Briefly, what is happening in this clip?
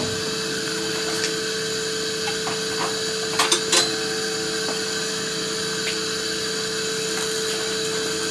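A steady mechanical hum with a whine, unchanging throughout.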